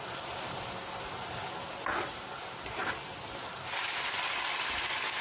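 Chicken hearts and gizzards sizzling on high heat in a nonstick pan, simmering down in their own released juices. A spatula knocks sharply against the pan about two seconds in, with a lighter knock a second later. The sizzle gets louder about four seconds in.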